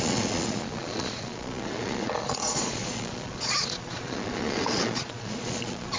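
Small metal tools and tubing being handled on a workbench: a brief hiss at first, then scattered sharp metallic clinks and rattles, the loudest between about two and four seconds in, over a faint steady low hum.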